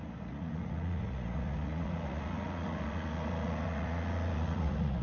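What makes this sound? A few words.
truck engine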